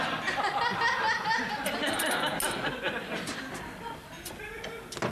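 Studio audience laughing, the laughter dying away over about four seconds; a few sharp knocks near the end.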